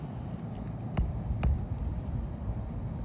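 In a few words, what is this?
hammer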